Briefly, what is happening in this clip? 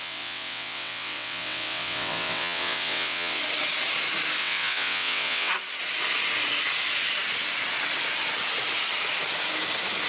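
N-gauge model trains running on a layout: a steady hiss of room noise with a low hum that comes and goes.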